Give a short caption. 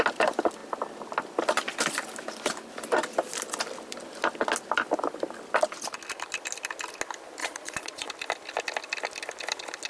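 Scattered light clicks and clinks of a hex key and a wrench working bolts against the metal housing as a feed motor is bolted onto its gearbox.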